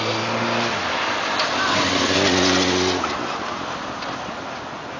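Road traffic: a car's engine runs until about a second in, then another vehicle passes, growing louder and fading away after about three seconds.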